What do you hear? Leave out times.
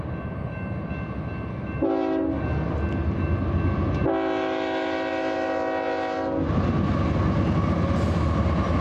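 A Union Pacific GE ES44AC (C45ACCTE) freight locomotive's multi-chime air horn sounding the long, long, short, long grade-crossing signal as the train nears a crossing. After the last blast the locomotives and double-stack container cars pass close by with a loud, steady rumble of wheels on rail.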